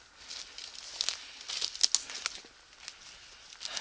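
Footsteps crunching over dry pine needles and twigs on the forest floor: a string of irregular snaps and crackles.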